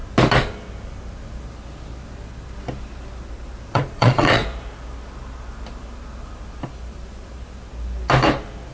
Plates Being Placed
A collection of sounds of a plate being placed on a table at various levels of intensity. Recorded on Blue Snowball for The Super Legit Podcast.
restaurant, table